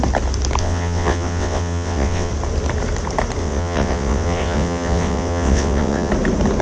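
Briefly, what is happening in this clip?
Small kindling fire crackling, with scattered irregular light pops and ticks as it catches in a folding fire pit, over a low steady rumble.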